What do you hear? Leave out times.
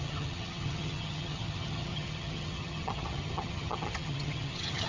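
Hands swishing young tamarind leaves (chugur) in a tub of water and lifting them out, with water dripping and trickling back.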